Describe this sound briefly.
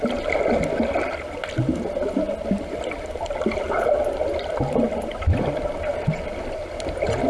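Muffled water sound picked up by a camera held underwater: a steady low wash with irregular bubbling pops and knocks.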